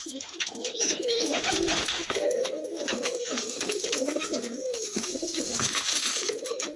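Domestic pigeons cooing continuously, the coos overlapping one another, with scattered clicks and rustles.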